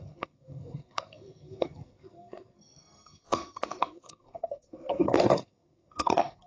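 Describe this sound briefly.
Close-up chewing and crunching of a hard, brittle white food on a clip-on mic.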